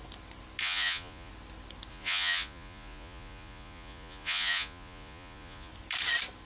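Camera shutter clicks, four of them about one and a half to two seconds apart, each short and sharp, over a faint steady low hum.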